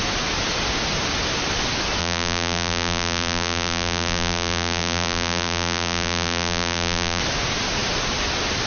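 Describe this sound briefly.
Steady, even hiss like static, unchanging throughout, with no distinct sounds from the deer or its surroundings.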